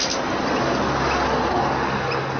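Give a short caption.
European goldfinches twittering with short high chirps over a steady background hiss.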